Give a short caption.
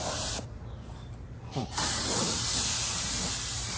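Compressed-air gravity-feed spray gun hissing as it sprays paint, triggered in bursts.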